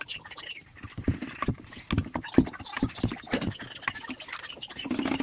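Wooden rolling pin knocking and rolling on a wooden board as paratha dough is rolled out: a run of irregular light knocks. Near the end comes a short rushing hiss.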